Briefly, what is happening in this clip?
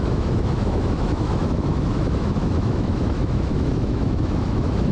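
Loud, steady wind buffeting the microphone: a dense, unbroken rumble.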